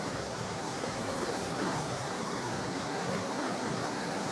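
Steady rush of falling and splashing water from water-park features such as slides and fountains.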